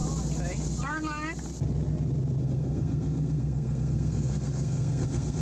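Motorboat engine idling, then running louder from about one and a half seconds in as the boat pulls away from the dock.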